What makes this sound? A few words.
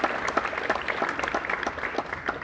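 audience applause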